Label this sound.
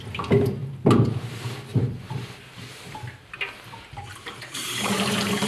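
water tap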